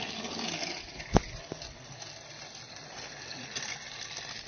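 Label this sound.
toy train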